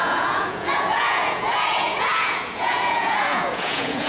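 A class of kindergarten children shouting loudly together, many young voices at once.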